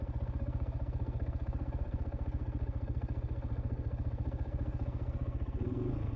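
Motorcycle engine running steadily, with an even pulse that holds throughout and a brief change in its note about five and a half seconds in.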